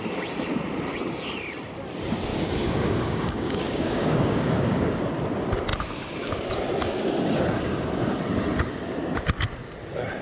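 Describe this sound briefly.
Surf washing and surging against shoreline rocks, with wind rumbling on the microphone.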